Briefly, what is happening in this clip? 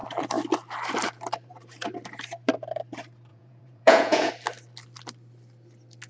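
Foil trading-card pack wrappers crinkling and tearing as they are ripped open by hand, in short irregular bursts, over a steady low hum.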